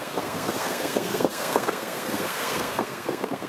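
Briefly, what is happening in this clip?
Lake Superior surf breaking and washing over a rocky, pebbly shore, a dense crackling rush of water, with wind buffeting the microphone.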